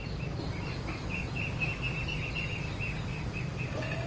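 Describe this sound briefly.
Outdoor ambience.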